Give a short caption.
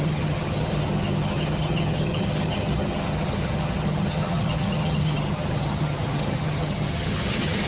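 Background chorus of summer insects.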